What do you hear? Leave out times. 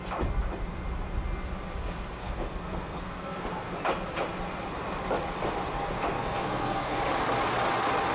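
JR Shikoku 2000 series diesel train pulling into the platform.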